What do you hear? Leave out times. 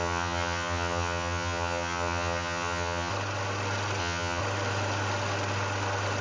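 Milling machine running with a steady hum, its spindle turning a boring head that cuts a clearance scallop into the face of a metal block.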